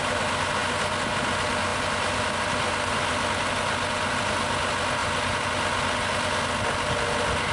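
Pierce fire engine's diesel engine idling steadily.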